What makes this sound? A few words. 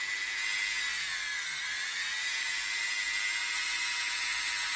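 polisher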